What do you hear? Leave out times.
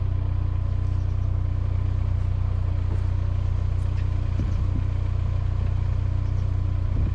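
Honda S2000's 2.0-litre four-cylinder engine idling steadily.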